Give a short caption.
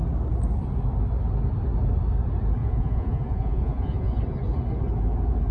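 Road noise of a car moving at freeway speed, heard from inside the cabin: a steady low rumble of tyres and wind.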